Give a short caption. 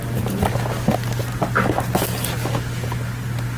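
Plastic shrink-wrap on a cardboard model box crinkling and tapping as the box is handled and turned in the hands: scattered light crackles.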